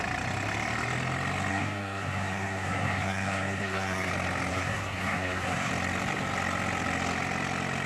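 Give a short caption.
Swaraj 735 XT tractor's three-cylinder diesel engine running steadily under heavy load as it pulls a trolley full of soil up out of a pit.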